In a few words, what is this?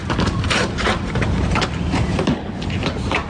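footsteps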